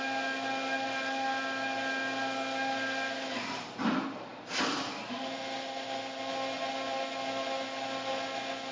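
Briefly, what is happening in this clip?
Brother TC-S2Dn-O CNC mill's spindle driving a small three-flute carbide end mill through 6061 aluminum under flood coolant. A steady, several-toned whine of the cut sits over the hiss of the coolant spray.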